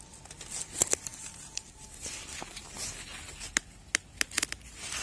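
Maize leaves and husk rustling and crackling as a hand grips and handles a corn plant, with scattered sharp crackles: a quick cluster about three and a half to four and a half seconds in and a louder one near the end.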